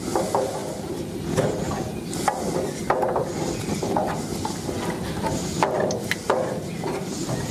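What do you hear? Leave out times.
A spoon stirring thick tomato sauce in a stainless steel roasting pan, with irregular scraping and knocking against the pan's bottom and sides and wet squelching of the sauce.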